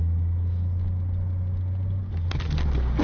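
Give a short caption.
A car engine running loud, its pitch rising.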